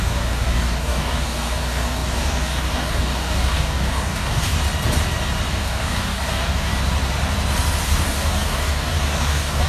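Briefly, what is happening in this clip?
Scania bus engine driving the bus along, heard from inside the passenger saloon as a heavy low drone with road noise.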